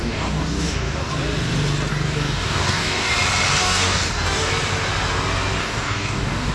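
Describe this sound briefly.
Outdoor street noise: a steady low rumble.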